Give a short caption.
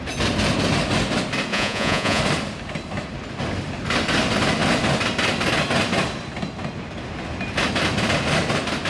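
A freight train's autorack cars rolling past close by: steel wheels clacking and rumbling on the rails.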